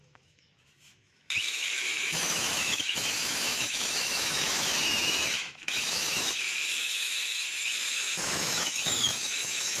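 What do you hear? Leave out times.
A handheld circular saw trims the edge of a pressed plywood door.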